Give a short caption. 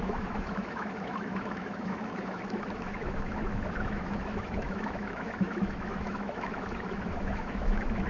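Small hillside stream running and trickling over stones in its channel, a steady rush of water, with an uneven low rumble and a steady low hum underneath.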